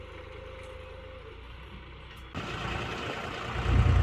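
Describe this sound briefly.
John Deere 5405 tractor's three-cylinder diesel engine running steadily under load while pulling a single-tine subsoiler through the soil.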